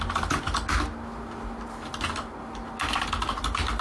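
Typing on a computer keyboard: a few scattered keystrokes with one louder click about a second in, then a quick run of keystrokes from about three seconds in as a command is typed.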